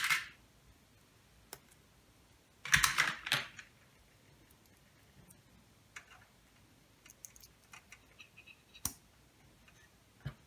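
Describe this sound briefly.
Hand-work noises from wiring inside a tuner chassis: scattered small clicks and taps of pliers, wires and plastic wire connectors.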